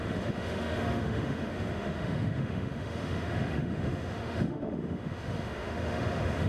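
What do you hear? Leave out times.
New Holland combine harvester running while cutting wheat: a steady engine and machinery drone with a held whine.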